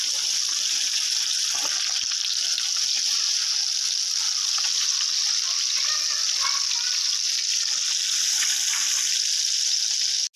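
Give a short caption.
Whole flour-coated chicken deep-frying in a wok of hot oil: a steady, loud sizzle with light crackles.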